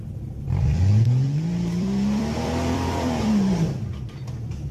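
Off-road Jeep's engine revving hard for about three seconds, its pitch climbing and then falling, over the hiss and scrabble of tyres spinning on rock as it claws up a steep rock ledge. It then drops back to a low rumble, with a few faint knocks near the end as the vehicle tips backward off the ledge.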